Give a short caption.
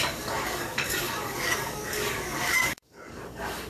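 Metal spoon stirring thick, reduced milk in a metal saucepan: scraping along the pan with several sharp clinks of the spoon against its side.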